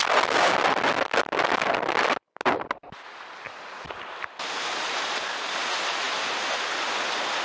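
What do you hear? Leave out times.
Whitewater rushing and splashing steadily around a kayak running a river rapid.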